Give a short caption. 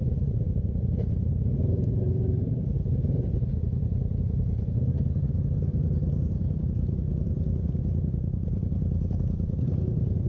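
Side-by-side UTV engine idling steadily and close by, with an even fast pulse that does not rise or fall.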